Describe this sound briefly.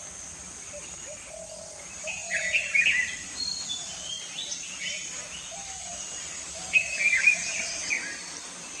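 Wild forest birds calling.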